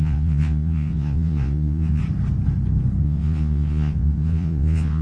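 Small water slaps and ticks against a kayak hull, scattered and irregular, over a steady low rumble of wind on the microphone.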